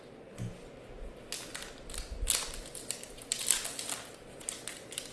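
Foil wrapper of a trading card pack being torn open by hand, crinkling and crackling in a run of sharp irregular crackles from about one and a half seconds in.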